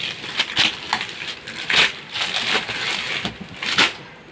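Rustling of a chiffon saree being gathered up and slid off a tabletop, with a few sharp taps of handling along the way.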